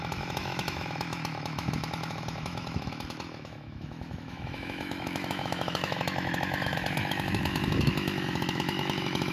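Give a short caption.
Husqvarna 365 two-stroke chainsaw cutting into a pine trunk at full throttle.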